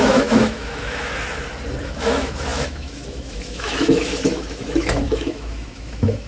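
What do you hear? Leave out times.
Water running and sloshing in a plastic 5-gallon bucket as it is rinsed out at a kitchen sink, with repeated knocks and thuds of the bucket against the sink.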